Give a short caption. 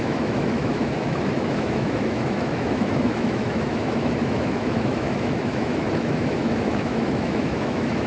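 Shallow river rapids rushing over rocks.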